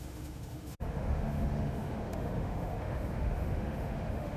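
Steady low rumble of nearby traffic. It becomes louder after an abrupt cut about a second in; before that, light ticks and rustles sit over a softer rumble.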